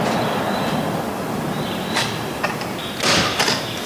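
A latch clicking and a hinged bus entry door being opened: a couple of faint clicks about two seconds in, then a sharper clack a little after three seconds followed by two light taps.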